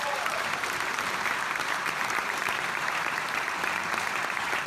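Audience applauding, a loud, dense, even clatter of many hands clapping, with a short whoop from the crowd at the start.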